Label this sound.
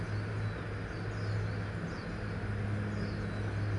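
ambient drone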